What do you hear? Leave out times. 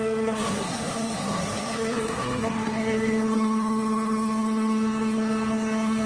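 Hydraulic wood-chip bagging baler running: a steady motor-and-pump hum at one fixed pitch.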